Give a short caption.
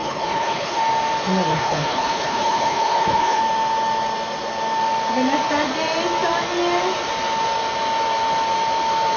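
Handheld hair dryer running steadily, an airy rush with a constant whine.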